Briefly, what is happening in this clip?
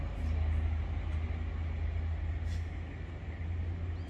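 Steady low rumble of road vehicles.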